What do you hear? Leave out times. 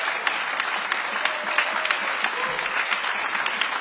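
Audience applauding: a dense, steady patter of many hands clapping right after the band's final chord.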